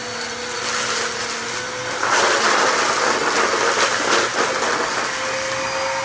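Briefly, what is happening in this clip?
Upright bagless vacuum cleaner running on a rug, with a steady motor whine.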